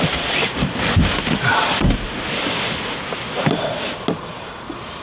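A person climbing into a fabric hammock: rustling cloth with several knocks and thumps, the loudest two about a half and one and a half seconds in and a few sharper knocks near the end.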